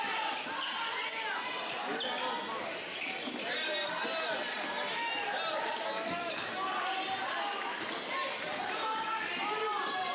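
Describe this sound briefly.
Basketball game in a school gym: a ball bouncing on the hardwood floor amid players' and spectators' voices.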